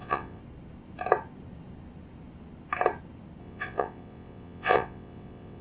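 Fingertips tapping on a wooden cutting board, about seven sharp, separate taps at uneven intervals.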